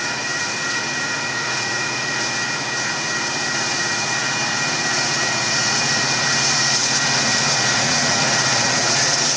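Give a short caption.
Grade-crossing warning bell ringing steadily throughout.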